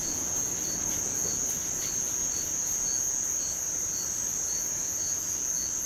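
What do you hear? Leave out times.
Crickets.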